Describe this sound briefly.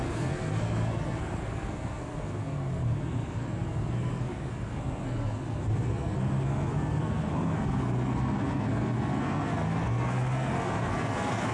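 Outdoor city ambience: a steady rush of road traffic that grows gradually louder.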